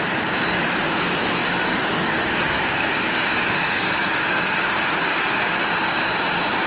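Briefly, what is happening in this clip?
Boeing 737-800's CFM56-7B turbofan engines running at taxi thrust: a steady loud rush with a high whine held on one pitch.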